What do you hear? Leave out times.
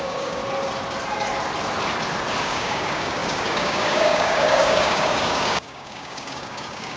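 Indoor hall ambience.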